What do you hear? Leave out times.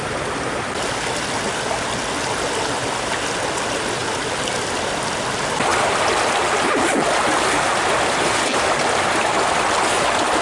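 A creek running steadily.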